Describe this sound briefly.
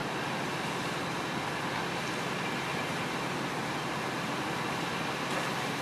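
Steady noise of fire apparatus engines and pumps running.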